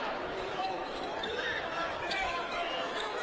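A basketball being dribbled on a hardwood court, faint, with a few faint distant voices from the court over a low arena hum.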